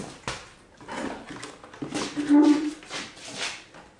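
Dirt bike being heaved up onto a wooden stand on a tiled floor: knocks and scuffs of the bike and stand, with a short strained groan, the loudest sound, about two and a half seconds in.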